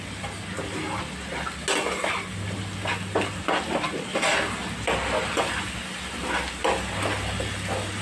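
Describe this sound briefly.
Steel spoon scraping and knocking against a nonstick frying pan while stirring onion, ginger and garlic paste that sizzles lightly in the oil. The strokes are irregular.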